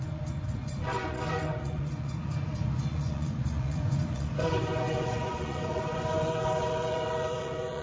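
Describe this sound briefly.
CN freight locomotive horn sounding for the grade crossing.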